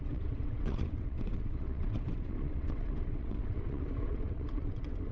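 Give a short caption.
Wind rushing over a bicycle-mounted camera's microphone while riding, a steady low rumble, with the hum of tyres on an asphalt path and a few light clicks.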